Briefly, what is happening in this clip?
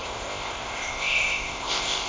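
Steady rushing of whitewater, with a few short high-pitched tones over it.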